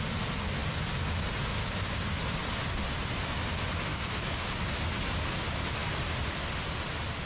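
A waterfall in full rainy-season flow, heard as a steady, even rushing.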